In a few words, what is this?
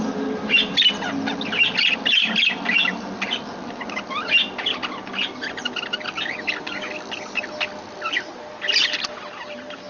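budgerigar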